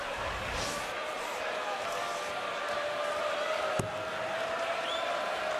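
Low, steady murmur of an arena crowd, with one sharp knock of a steel-tip dart striking the bristle dartboard about three and a half seconds in.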